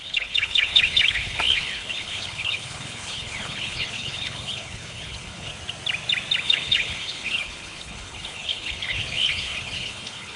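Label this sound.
bird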